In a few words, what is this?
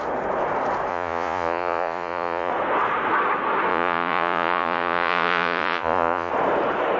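jet aircraft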